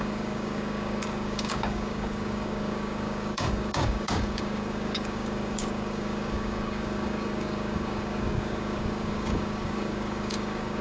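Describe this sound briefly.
Hammer blows on a chisel driven into the wooden hull planking of an old boat to knock the planks out: sharp strikes in irregular bursts of several blows with pauses between. A steady low hum runs underneath.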